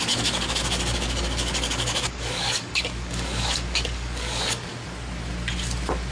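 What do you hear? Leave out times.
Small belt grinder running with a steel knife blade held against the belt.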